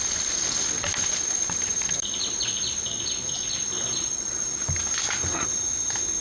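Bamboo-forest ambience: a steady high insect drone, with runs of quick repeated chirps twice. A few sharp clicks break in, the loudest about a second in, and the sound changes abruptly near the end.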